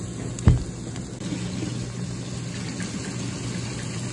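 Thick raw steak sizzling on the red-hot grate of a Philips smokeless infrared indoor grill, a steady hiss just after the meat goes on. A single short thump comes less than a second in.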